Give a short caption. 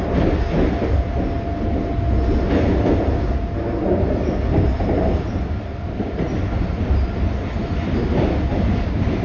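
Cabin running noise of a retrofitted resistance-control Korail Line 1 electric train under way: a steady low rumble of wheels on rail with scattered clacks over the rail joints.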